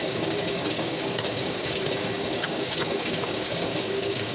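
Loud steady rumbling din with chickens clucking from their cages, and a few light knocks of a cleaver on a wooden chopping block.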